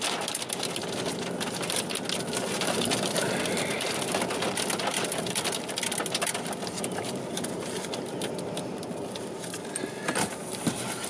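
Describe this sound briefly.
Thunderstorm wind and rain rushing steadily, with a dense patter of small taps and rattles.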